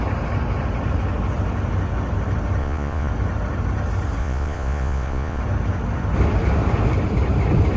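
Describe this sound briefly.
Mitsubishi Fuso 8DC11 V8 diesel truck engine running steadily.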